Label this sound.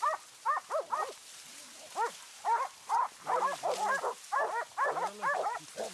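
dog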